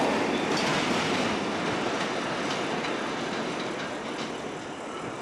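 New York City Subway 7 express train of R188 cars pulling out of an elevated station, its running noise and wheel clatter over the rail joints gradually fading as it moves away.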